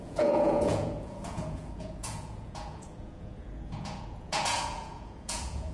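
Metal satellite dish and its mounting bracket and arm clanking as they are handled. A loud clank with a brief ring comes about half a second in, followed by a few lighter knocks, a second loud clank past the middle and a last sharp knock near the end.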